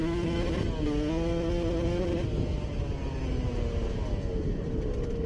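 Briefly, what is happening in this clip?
1992 Honda CR125's 125cc single-cylinder two-stroke engine being ridden hard. The revs rise and fall over and over as the throttle is opened and shut, with sudden drops in pitch between the climbs.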